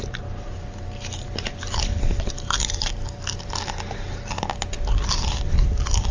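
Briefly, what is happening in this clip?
Popcorn being chewed close to the microphone.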